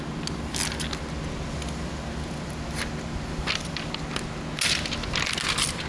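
Suntex window tint film crinkling and snapping as it is handled on wet door glass and its back edge is trimmed with a small knife. The sound comes as scattered short, sharp crinkles, more often in the second half, with the loudest snap about four and a half seconds in.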